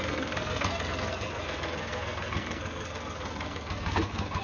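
Farm tractor's diesel engine running steadily under load as it pulls a trolley heaped with sugarcane through soft, rutted ground, with a short clatter about four seconds in.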